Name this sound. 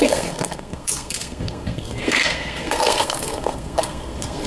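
spoon and bowl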